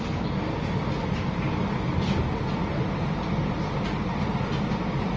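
Steady low background rumble, with a few faint clicks and taps scattered through it.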